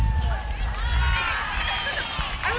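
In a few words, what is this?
voices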